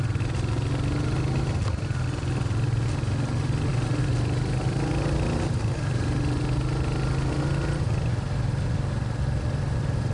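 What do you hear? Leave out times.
Motorcycle engine running while riding, with a steady drone.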